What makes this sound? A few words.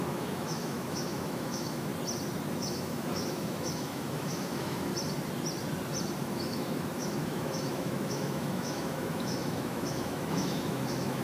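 ambient noise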